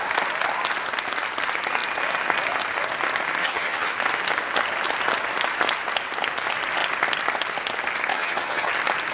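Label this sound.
applause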